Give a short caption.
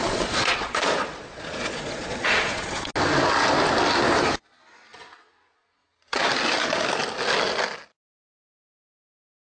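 Skateboard wheels rolling on asphalt, broken up by several sharp pops and clacks of the board being snapped and landed, in a series of short takes that cut off abruptly between them.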